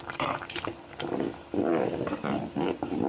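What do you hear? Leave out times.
Wooden spatula stirring thick tomato soup in a pot, a wet sloshing stir as fresh blended tomato purée is mixed in.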